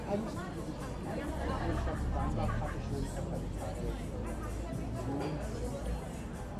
General atmosphere on the terrace of Café Maibach. Zoom H@ internal mics.